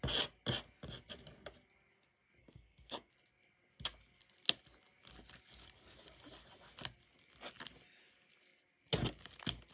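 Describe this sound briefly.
Sticky homemade glue slime being stretched into strings and pressed with the fingers on a table.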